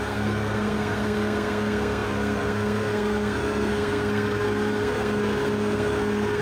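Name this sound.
bulldozer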